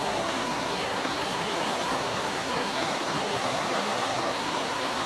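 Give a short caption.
Mountain stream rapids: water rushing steadily over boulders and small cascades.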